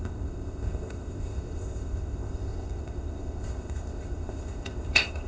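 Small plastic clicks and taps as a Galaxy Z Flip5 Flipsuit case and its blue insert card are handled and taken off the phone, with one sharp plastic click near the end, over a steady low hum.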